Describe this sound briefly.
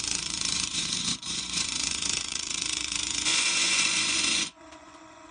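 Wood lathe spinning a wild olive log.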